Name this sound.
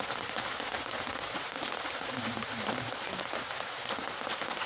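rain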